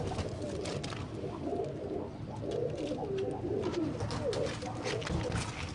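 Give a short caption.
Domestic pigeons cooing over and over, several calls overlapping.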